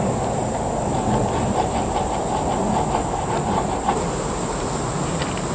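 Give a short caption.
Handheld gas torch running with a steady rushing hiss as its flame scorches the live edge of a wood slab.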